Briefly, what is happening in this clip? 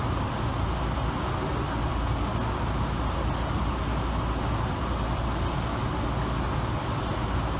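Steady low hum and hiss inside a stopped electric commuter train.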